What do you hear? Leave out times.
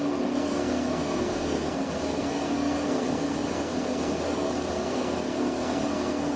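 A multiple tie tamper, a track ballast tamping machine, running steadily: a continuous, loud mechanical noise from its engine and hydraulic tamping unit, with a steady hum underneath.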